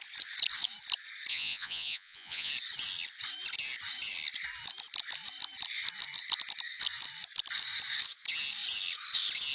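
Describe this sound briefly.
Swiftlet lure call: a recording of swiftlets chattering and twittering in a dense, high-pitched stream, played to draw the birds into a nesting house.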